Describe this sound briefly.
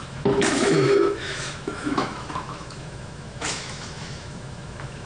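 Drinking water from a plastic squeeze sports bottle: irregular sucking, slurping and gulping at the spout, with swallows and breaths between.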